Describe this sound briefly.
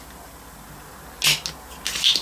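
Spring-loaded desoldering pump (solder sucker) working on a circuit board while solder is cleared from the pads of a removed capacitor.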